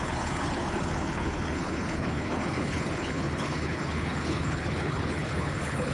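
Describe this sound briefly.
Heavy diesel dump trucks and earthmoving machinery running steadily.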